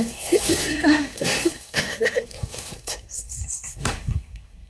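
Low muttered voices at first, then fabric rustling and a few sharp clicks as clothes on hangers are pushed about on a closet rail.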